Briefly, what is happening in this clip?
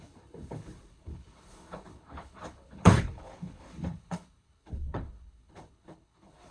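Wooden knocks and thumps as a storage locker lid under a boat's pilot berth is closed.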